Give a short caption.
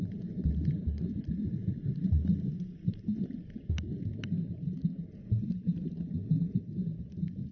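Muffled, low underwater rumble of water moving around a submerged camera, rising and falling unevenly, with a few faint scattered clicks.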